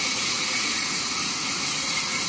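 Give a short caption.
Large vertical band saw running as boards are pushed through its blade to rip them into strips: a steady hissing sawing noise that keeps an even level throughout.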